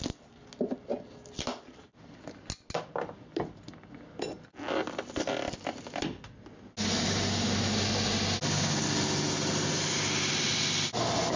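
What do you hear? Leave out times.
Old leather shoe sole being pried and torn off with a hand tool: irregular scraping, crunching and clicking.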